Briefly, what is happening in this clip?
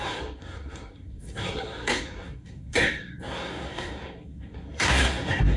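Breathing in time with resistance-band pull-downs, with a couple of light metallic clicks from the bar and straps.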